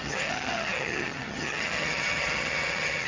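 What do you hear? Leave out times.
ZMR250 FPV racing quadcopter's brushless motors and propellers whining close up, heard from its onboard camera. The pitch swings up and down continuously with the throttle as it dives, pulls up and turns.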